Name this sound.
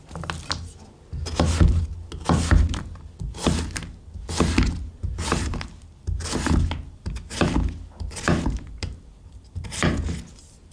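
knife chopping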